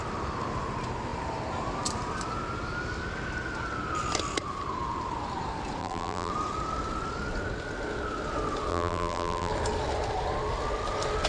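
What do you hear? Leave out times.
An emergency vehicle's siren wailing.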